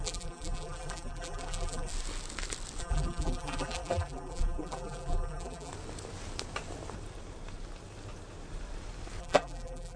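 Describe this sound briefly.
Sizzling from a steaming cauldron of stew over a wood fire.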